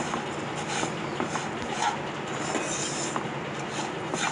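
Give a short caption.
Flat metal spatula scraping and tapping against a nonstick kadhai while stirring a dry mix of roasted beaten-rice flakes and peanuts.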